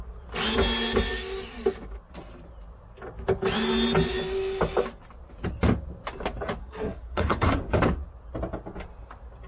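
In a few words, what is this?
cordless drill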